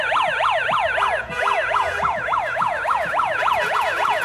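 Loud siren in a fast yelp, its pitch sweeping up and down about four or five times a second. It breaks off briefly about one and a half seconds in, resumes, and cuts off abruptly at the end.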